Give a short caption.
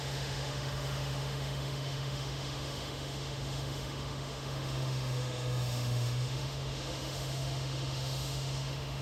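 Diesel farm tractor engines working under load, pulling a weight sled. First an International Harvester Turbo holds a steady note.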